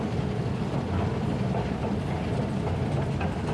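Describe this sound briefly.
Steady mechanical rumble of escalator machinery inside an underground metro station.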